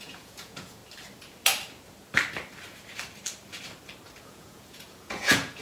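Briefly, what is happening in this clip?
Wallpaper being trimmed at the bottom edge with a blade and scissors: faint paper rustling and scattered small clicks.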